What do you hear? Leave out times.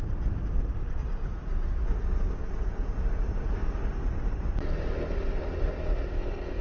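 Daelim Citi 100 underbone motorcycle's small two-stroke single-cylinder engine running under way, with heavy wind rumble on the microphone.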